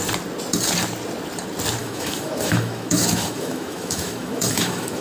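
Steel spoon stirring oil-coated dried amla pickle in a steel bowl: irregular scraping and rattling of the berries, with a few sharp clinks of spoon on bowl.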